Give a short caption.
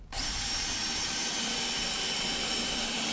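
Power drill running at a steady high whine into a plywood gusset on a wooden roof rafter.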